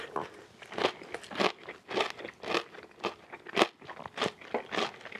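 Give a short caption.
A close-miked bite into crispy fried chicken.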